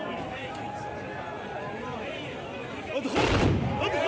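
Spectators chattering, then about three seconds in a single loud blast from the volley of tbourida horsemen firing their black-powder muskets together at the end of their charge, lasting about half a second.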